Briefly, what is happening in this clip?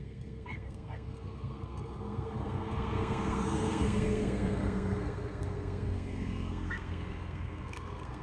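Motor vehicle traffic passing on the adjacent highway.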